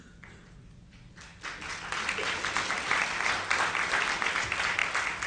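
Audience applauding in a hall, breaking out a little under one and a half seconds in and dying away near the end.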